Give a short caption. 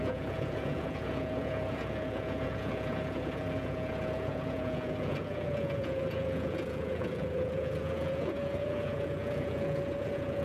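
John Deere 5210 tractor's three-cylinder diesel engine running steadily under load while pulling a rotavator, heard from the driver's seat.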